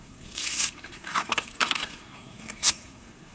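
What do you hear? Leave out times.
Handling noise: scattered sharp clicks.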